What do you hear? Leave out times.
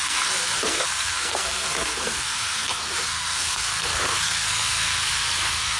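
Chopped duck meat sizzling hard in a steel wok as a metal spatula stirs and turns it, with a few sharp scrapes and clicks of the spatula against the pan.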